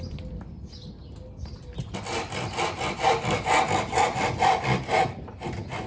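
Hand saw cutting through the ends of softwood featherboard roof boards, guided along a fixed bar to trim them flush. The sawing starts about two seconds in with even strokes about two a second, pauses briefly near the end, then carries on.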